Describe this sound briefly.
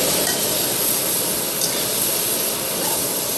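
Stir-frying in a nonstick wok: sliced sea snail meat and water spinach sizzling while a spatula scrapes and tosses them.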